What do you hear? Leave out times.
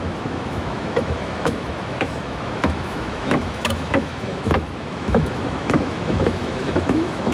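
Footsteps on a wooden boardwalk and stairs: irregular knocks and taps of shoes on planks.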